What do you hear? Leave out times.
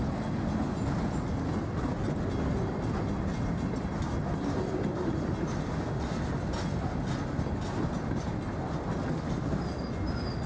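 Freight train cars rolling past at close range: a loud, steady rumble and clatter of steel wheels on the rails, with no horn.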